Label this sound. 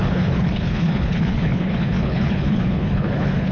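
ATV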